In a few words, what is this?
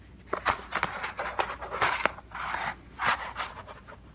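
paper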